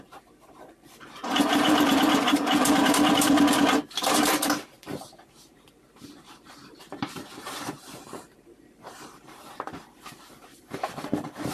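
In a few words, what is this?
sewing machine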